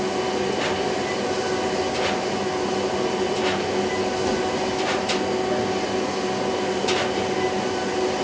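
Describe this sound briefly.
HP Designjet 5000ps 42-inch large-format inkjet printer printing.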